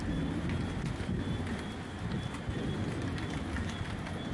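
Rain falling in a nighttime thunderstorm, scattered drops ticking close by over a steady low rumble.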